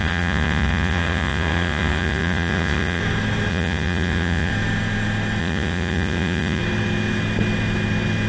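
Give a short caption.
Helicopter engine and rotor running with a steady low hum, heard from inside the cabin.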